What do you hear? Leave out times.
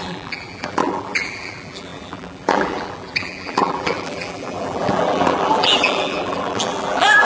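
A tennis rally on a hard court.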